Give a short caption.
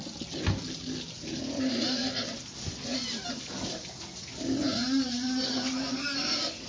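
Three-month-old pigs grunting and squealing as they crowd in to feed.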